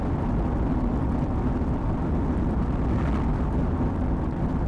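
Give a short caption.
Loud, steady rumbling noise on a police dash-cam audio track, heaviest in the low end and overloading the microphone.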